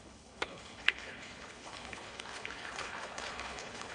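Two sharp clicks about half a second apart, the second louder: a cue striking the cue ball in three-cushion carom billiards, then the cue ball hitting another ball. Low hall noise follows and rises slightly over the next seconds.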